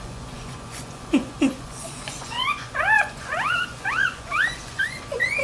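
Newborn Dachshund–Jack Russell cross puppy whining for its mother: a run of short, high-pitched cries that rise and fall, about two a second, starting about two seconds in after two short low grunts.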